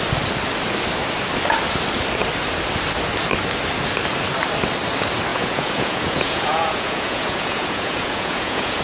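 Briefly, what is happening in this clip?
Australian bush ambience: a steady high-pitched chirring that wavers in level.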